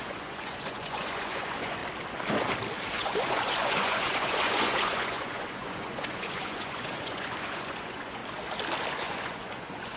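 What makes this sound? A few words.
waves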